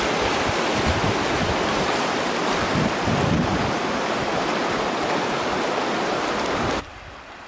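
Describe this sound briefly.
River rapids rushing over rocks, a steady roar of whitewater.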